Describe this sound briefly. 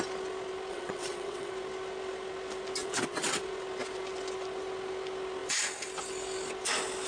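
Steel box-section offcuts knocked and set down on a steel workbench: scattered clanks and taps.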